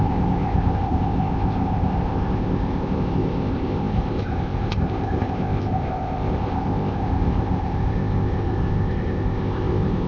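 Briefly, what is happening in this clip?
Racing kart engine running under load on track.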